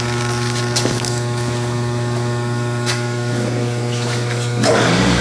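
Acer AGS-1020 AHD surface grinder's 2 HP spindle motor running with a steady, smooth hum. About four and a half seconds in there is a short noise and a deeper hum joins in.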